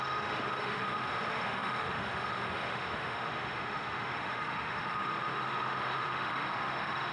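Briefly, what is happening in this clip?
Heavy Union Pacific manifest freight train climbing slowly up a steep grade: a steady rumble of rolling cars and working diesel locomotives.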